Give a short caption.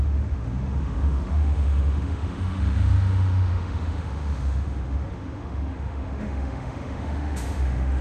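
Road traffic passing: cars and a transit bus on the street by the crossing, over a steady low rumble.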